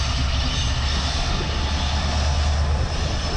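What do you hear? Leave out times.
WDP4D diesel-electric locomotive (EMD two-stroke V16 engine) hauling a passenger train past.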